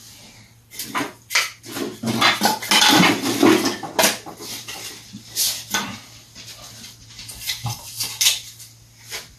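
Sticks of kindling knocking and clattering as they are handled and laid into the open firebox of a wood-burning furnace, with a stretch of rustling about two and a half seconds in. A steady low hum runs underneath.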